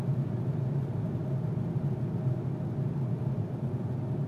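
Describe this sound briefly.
Steady jet airliner cabin noise, the low rumble of the Airbus A330-300's engines and airflow as heard from a passenger seat.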